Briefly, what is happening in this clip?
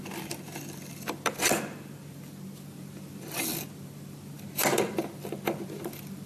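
A plastic TurningPoint voting handset being slid and clipped into a plastic holder under a desk edge.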